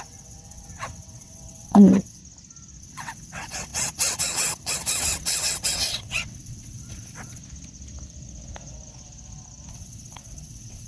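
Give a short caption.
Coucal nestling in its nest.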